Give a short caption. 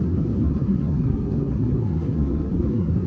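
Steady cabin drone of an Airbus A321-231 in flight, from its IAE V2500 turbofans and the airflow over the fuselage, heard from inside the main cabin. The drone is deep, even and unchanging.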